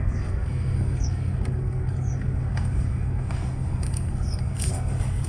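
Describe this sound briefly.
A steady low rumble with a small bird's calls over it: several short, high, downward-slurred chirps, and a few faint clicks.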